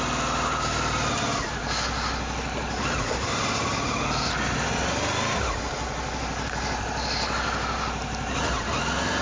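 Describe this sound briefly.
Sport motorcycle engine pulling away and riding off, its pitch rising several times as it revs up in low gear.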